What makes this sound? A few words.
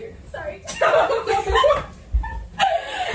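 laughter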